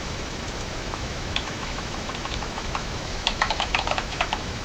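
Computer keyboard typing over a faint steady hiss: a few scattered keystrokes, then a quick run of keystrokes about three and a half seconds in.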